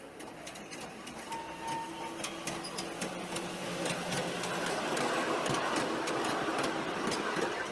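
A ride-on miniature railway locomotive approaches and passes close by, its motor running steadily. Its wheels click over the track, the clicks growing louder and more frequent over the last few seconds as the train draws level.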